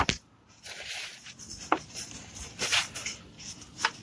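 A blue shop towel rustling and crinkling as it is pressed and tucked around the timing chain tensioner plug, with a sharp click just after the start and a few lighter clicks of fingers against the metal.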